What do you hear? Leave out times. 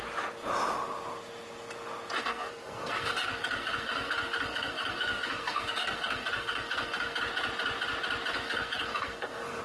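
Kawasaki Ninja 250's electric starter cranking its parallel-twin engine with a rhythmic churn, the engine not catching. There is a short crank first.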